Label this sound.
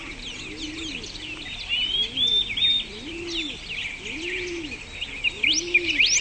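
songbirds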